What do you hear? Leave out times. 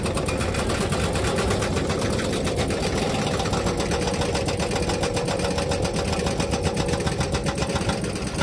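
Hydraulic rock breaker on an excavator hammering its chisel into rock, a rapid, even stream of blows.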